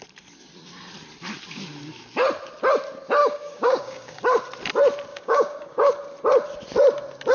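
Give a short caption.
Rustling of dry fallen leaves.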